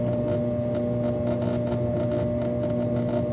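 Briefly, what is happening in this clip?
Electric potter's wheel motor humming steadily as it spins, with a few faint light ticks over it.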